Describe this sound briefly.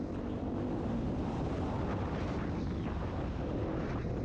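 Motocross dirt bike engine running hard under race riding, heard close from the rider's helmet camera.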